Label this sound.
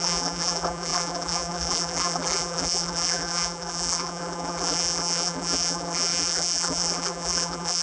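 paintbrush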